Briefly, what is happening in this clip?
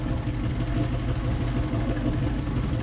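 1957 Chevrolet Bel Air engine idling steadily, an even low hum that holds without revving.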